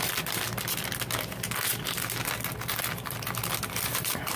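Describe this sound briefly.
Clear cellophane packaging crinkling as hands handle it: a dense run of irregular crackles.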